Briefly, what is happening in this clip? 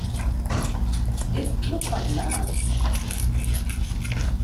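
Knife and fork on a plate, cutting into a piece of spanakopita.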